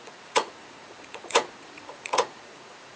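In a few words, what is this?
knitting machine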